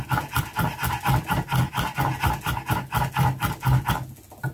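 Kitchen knife rapidly chopping garlic on a wooden cutting board, a quick even run of about five or six taps a second that stops about four seconds in.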